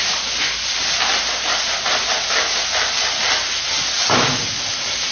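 Food sizzling on a Blackstone flat-top griddle, a steady frying hiss from eggs in butter, rice and chicken. One short knock about four seconds in.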